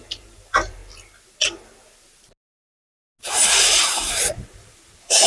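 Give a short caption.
Close-up eating sounds from a bowl of very spicy noodles: lip smacks, chewing and sips of broth from a spoon.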